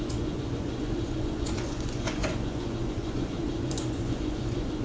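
About five scattered clicks from a computer keyboard and mouse over a steady low background hum.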